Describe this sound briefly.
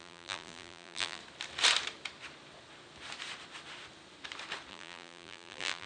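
Hands rubbing butter over the cut flesh of a halved squash lying on parchment paper.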